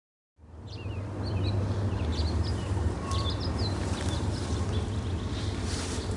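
Small birds chirping in many quick, short calls over a steady low rumble on the microphone. The sound starts abruptly just under a second in, with a few sharp clicks midway.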